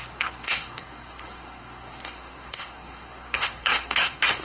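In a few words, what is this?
stone abrader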